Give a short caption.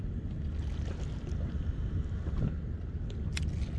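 Small outboard motor on an inflatable boat running steadily at low speed, with wind on the microphone. A few short clicks and knocks come through now and then.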